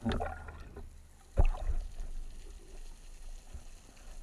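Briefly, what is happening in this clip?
Underwater sound on a spearfishing dive.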